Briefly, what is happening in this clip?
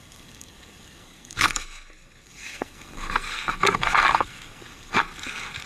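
Underwater camera audio from a spearfishing dive.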